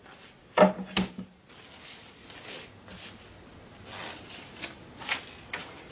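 Clear plastic wrap being pulled from a roll and folded over a maple cutting board: irregular crinkling and rustling of the film, with a couple of knocks about half a second in.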